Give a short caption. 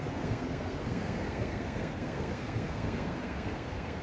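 Small sea waves washing in over rocks and a pebble beach, a steady rushing surf.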